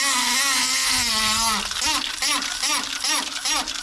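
Brass hose tap quacking like a duck as water runs through it: a loud buzzing drone whose pitch wavers about three times a second, then drops a little and breaks into rapid stuttering pulses, about four a second, from about halfway through. The plumber puts it down to a squashed-out jumper washer stuck tight in the tap body, so the water pushing up keeps slamming the valve back onto its seat.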